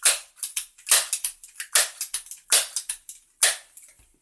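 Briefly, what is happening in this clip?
Crosman 1322 multi-pump pneumatic air pistol being charged.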